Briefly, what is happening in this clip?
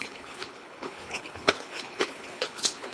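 Close-miked chewing and crunching of crispy deep-fried pork leg (lechon pata).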